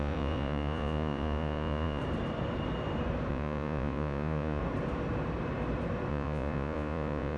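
R160B subway car running at speed through a tunnel, heard from inside the car: a steady rumble of wheels on rail with faint thin tones over it.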